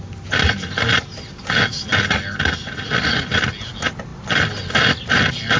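Thin, tinny broadcast sound from the Magnavox console stereo's speaker coming through in irregular bursts, broken by sharp clicks and crackles, while the amplifier's dead channel is being probed.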